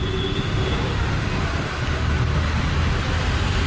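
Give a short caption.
Road traffic on a busy city street: cars and other vehicles passing, a steady rumble of engines and tyres.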